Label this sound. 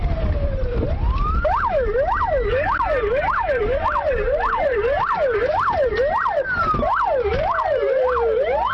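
police siren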